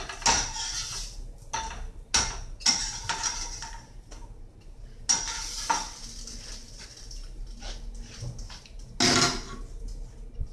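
Cookware and utensils clattering while pancakes are being fried: scattered sharp clinks and knocks, with a louder, longer clatter about eight and a half seconds in.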